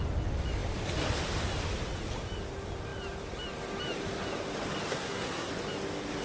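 Ocean surf: a steady wash of waves against the shore, with a faint high chirping repeating over it.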